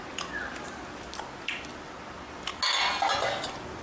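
A stainless steel plate being handled: a few light clicks, then a loud ringing clatter of steel about two and a half seconds in.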